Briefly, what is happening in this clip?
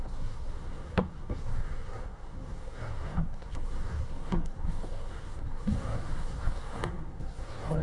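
A metal spoon scraping, spreading and pressing buttered crushed digestive-biscuit crumbs into a lined cake tin for a cheesecake base: a gritty rasping scrape broken by many small irregular taps as the crumbs are packed down and pushed up the edges.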